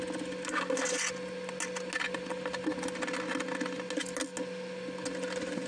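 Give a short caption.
Small metal parts clicking and knocking irregularly as a screwdriver turns screws into the steel frame of a SATA hot-swap drive rack, over a faint steady hum.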